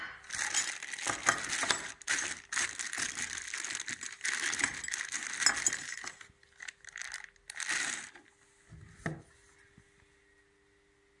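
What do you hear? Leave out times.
Unboxing handling noise: cardboard packaging and plastic bags rustling and crinkling, with light clicks and clinks of metal tool parts such as the grinder's wheel guard. It comes in several bursts with short pauses between.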